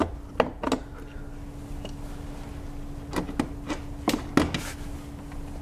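Plastic push-type trim clips clicking and snapping as they are pried out of the rear parcel shelf trim with a clip removal tool. There are a few sharp clicks in the first second and another group about three and a half to five seconds in, over a steady low hum.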